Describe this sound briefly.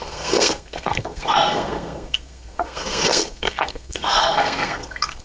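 Eating sounds: ramen noodles being slurped and chewed, with short wet mouth clicks and smacks.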